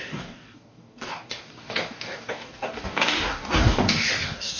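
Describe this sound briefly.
Quick footsteps, scuffs and thumps on a hardwood floor from two people tussling.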